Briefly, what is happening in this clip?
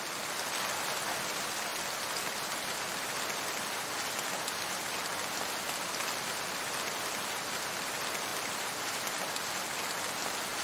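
Steady rain falling: an even, unbroken hiss with no thunder or other sounds in it.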